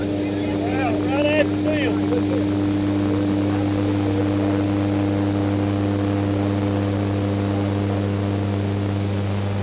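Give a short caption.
Propeller airplane's engine drone heard inside the cabin in flight: a steady deep hum with several steady higher tones over it.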